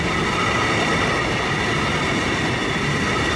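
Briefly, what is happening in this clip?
Loaded freight train of covered hopper wagons rolling past close by: a steady, loud rumble of steel wheels on rail, with several high ringing tones held steadily over it.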